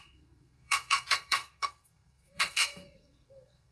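Two very dry beech kindling sticks knocked together: a knock at the start, a quick run of about six more a second in, then two near the three-second mark. Each is a sharp clack with a clear high ringing note, the sign that the wood is really, really dry.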